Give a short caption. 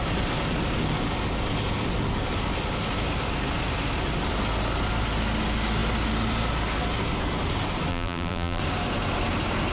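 BMC 1100FE single-decker bus heard from inside the cabin while driving: steady diesel engine running with road and body noise.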